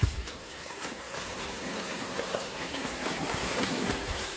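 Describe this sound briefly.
Shallow seawater sloshing and splashing around a wading angler's legs as he lowers a smooth hound back into the water. Wind buffets the microphone, with a few low thumps.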